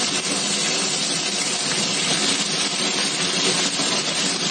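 Ginger-garlic paste and browned onions sizzling in hot oil in a kadhai, a steady hiss as it is stirred with a spatula.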